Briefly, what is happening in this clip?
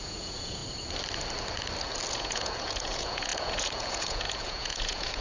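A steady, high insect drone.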